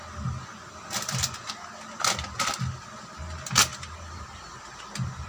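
A few scattered light clicks and taps, the sharpest near the middle, over a faint steady hum: small handling noises.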